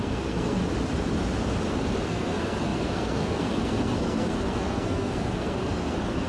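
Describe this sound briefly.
Hurricane wind heard from inside a house: a steady, muffled low rush of wind against the building that swells a little now and then.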